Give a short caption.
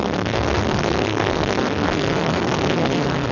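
Winged open-wheel race car's engine heard from the in-car camera, its pitch rising and falling several times as the driver gets on and off the throttle around the track, over a constant rush of noise.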